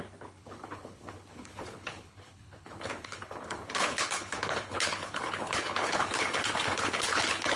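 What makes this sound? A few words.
bag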